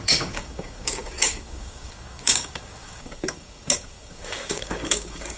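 Half a dozen sharp, light clicks and taps at irregular intervals of about a second, with faint soft ticking and rustling near the end.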